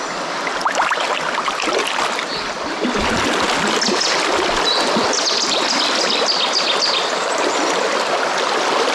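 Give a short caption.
Shallow river running over stones, a steady rush of water with a few light splashes.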